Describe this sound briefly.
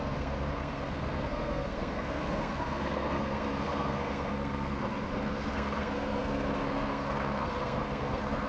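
Helicopter flying nearby, its rotor and engine running steadily and loud.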